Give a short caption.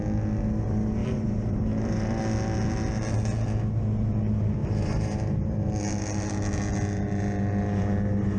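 Four-cylinder dirt-track race car engine running at steady revs, heard from inside the cockpit, with a few brief rises in revs and frequent short clatters.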